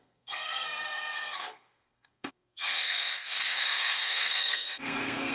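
A power tool whines briefly, speeding up, as the undercarriage bolt hole is cleaned out. Then compressed air hisses loudly into the hole from an air hose, and a steady low hum joins it near the end.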